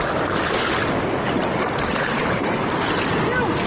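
Steady rush of river water, with a hooked trout splashing at the surface as it is played in to a landing net.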